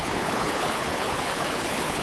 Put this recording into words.
On Haiti, birds sound, wind, the sea washes the shore, Zoom H2n MS+XY